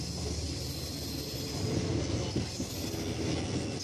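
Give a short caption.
Moving train heard from inside a passenger carriage: a continuous steady running noise of wheels on rails.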